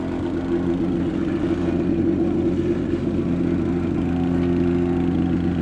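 Vibrating plate compactor's small petrol engine running steadily at a constant pitch while compacting an asphalt patch.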